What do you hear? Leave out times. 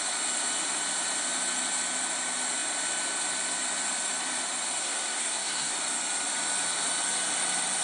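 Sawmill running steadily while cutting a log.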